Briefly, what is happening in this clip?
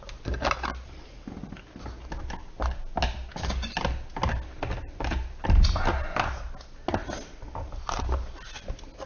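Eating sounds: chewing, and chopsticks scraping and tapping in a plastic takeout tray of noodles, with many small clicks.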